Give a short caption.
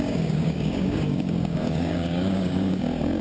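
Dirt bike engine under way on a trail, revving up and dropping back again and again as the rider accelerates and backs off.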